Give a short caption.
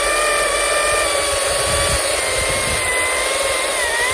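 Husqvarna T540iXP battery chainsaw cutting through a dense, seasoned holm oak log at full power on a small BLi100 battery, one the user would not normally pick for timber of this size and density.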